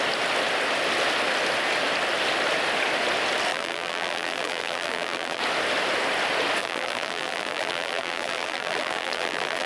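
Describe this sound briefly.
Small river flowing: a steady rush of water with no change.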